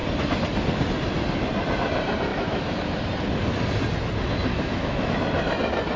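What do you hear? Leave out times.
Loaded Norfolk Southern mixed freight train rolling past close by: a steady, loud rumble of steel wheels on the rails with a rhythmic clickety-clack as wheel sets cross the rail joints. The engine of the last locomotive fades out in the first moments.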